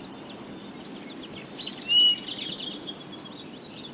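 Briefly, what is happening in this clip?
Summer field ambience of songbirds and insects.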